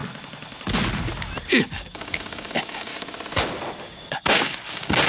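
Scattered single gunshots, about six separate reports spread a second or so apart.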